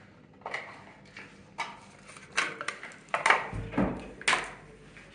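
Handling noise of earphone packaging being unpacked: the cardboard box and the plastic earphone tray and cable knock and click against each other in a run of sharp taps, with a low thump about three and a half seconds in.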